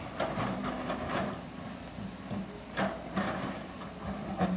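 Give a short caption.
Hitachi hydraulic excavator's diesel engine running steadily while it digs.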